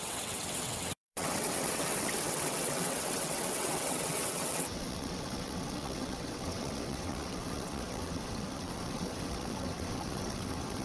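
Flash-flood runoff water rushing and splashing over stones and gravel in a shallow stream bed, a steady rush. It cuts out for a moment about a second in, and about five seconds in it turns to a deeper, lower rush.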